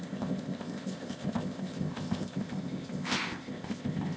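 Small portable air compressor running steadily with a low, fluttering rumble. A short hiss comes about three seconds in.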